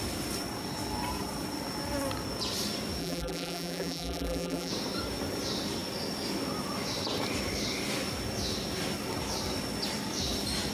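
A steady high-pitched insect drone, with short falling chirps repeating over it and one sharp click about seven seconds in.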